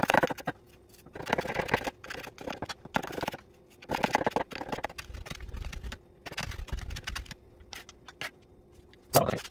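Chef's knife chopping and mincing garlic cloves on a wooden cutting board: bursts of quick knife taps and scrapes with short pauses between them, the loudest near the end.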